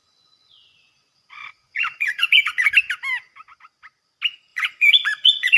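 Bulbul singing: quick, bubbly runs of whistled notes that slide up and down, starting about one and a half seconds in, with a short break near four seconds before a second burst.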